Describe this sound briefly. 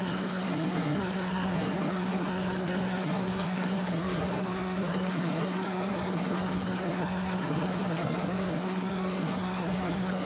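De Havilland Canada DHC-2 Beaver floatplane's engine and propeller droning steadily in level flight, heard loud from inside the cabin. A strong low hum holds one unchanging pitch throughout.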